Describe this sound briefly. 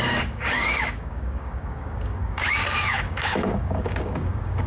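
Handheld power tool fitted with a socket, run in about a dozen short bursts, with a whine that rises and falls as each one starts and stops.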